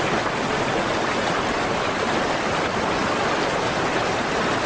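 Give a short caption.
Heavy rain and wet-road noise from a moving scooter: a steady rushing hiss.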